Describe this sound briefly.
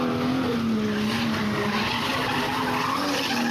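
A car engine held at high revs through a burnout.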